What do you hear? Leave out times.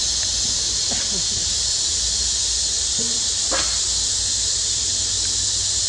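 Steady high-pitched hiss of a forest insect chorus, with a faint tick or two.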